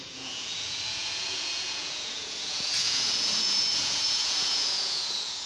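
KT-600X horizontal flow-wrapping machine running, with a mechanical hum and a high whine that rises in pitch about two and a half seconds in, holds, and falls away near the end. A single sharp click comes about two and a half seconds in.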